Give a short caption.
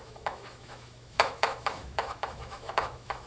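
Chalk writing on a chalkboard: an irregular run of sharp taps and short scratches as the letters are written.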